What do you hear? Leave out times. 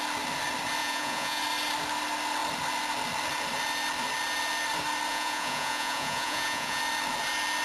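Modelmaster CNC mill spindle running steadily at high speed, its small bit cutting into a wax block that is kept wet with a water drip to stop the bit binding.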